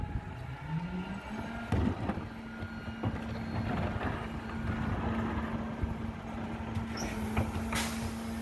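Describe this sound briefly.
Diesel engine of a Heil rear-loading recycling truck running steadily.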